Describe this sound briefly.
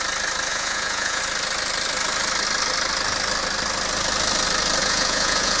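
BMW E90 320d's 2.0-litre four-cylinder common-rail turbodiesel (130 kW) idling steadily, heard close up in the engine bay.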